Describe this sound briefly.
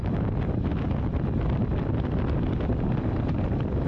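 Harley-Davidson V-twin motorcycle engine running at road speed, with wind buffeting the microphone.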